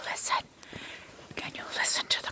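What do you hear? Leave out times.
A woman whispering: a few soft, breathy phrases with hissing s-sounds and short pauses between.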